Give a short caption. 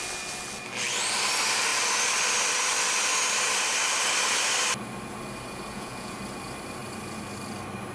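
Wood lathe spinning while a turning tool cuts and reshapes the top of an epoxy resin and wood lid, a scraping cutting sound, played back sped up. The sound changes abruptly at several cuts in the footage.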